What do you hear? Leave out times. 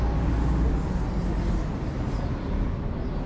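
City street traffic.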